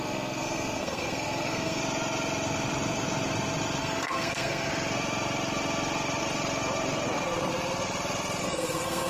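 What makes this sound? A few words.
motorcycle engine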